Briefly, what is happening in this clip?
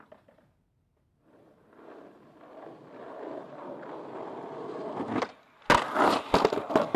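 Skateboard wheels rolling on rough asphalt, growing louder as the board comes closer.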